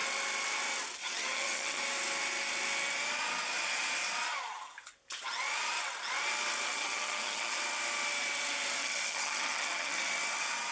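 Electric carving knife running, its reciprocating serrated blades sawing through a block of foam: a steady motor whine that cuts out about four and a half seconds in, starts again a moment later rising up to speed, and stops near the end.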